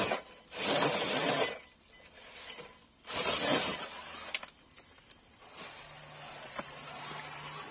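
RC rock crawler climbing a steep dirt gully: its motor and drivetrain run with tyres scrabbling over loose dirt and dry leaves. There are three loud bursts of about a second each, then a steadier, softer drive with a thin high whine from about five seconds in.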